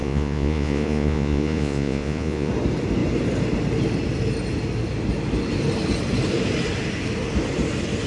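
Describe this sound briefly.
Passenger coaches of a Thai rapid train rolling past on departure: a steady rumble of steel wheels on the rails.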